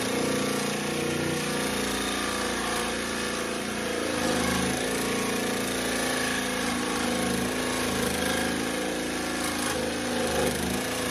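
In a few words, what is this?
jigsaw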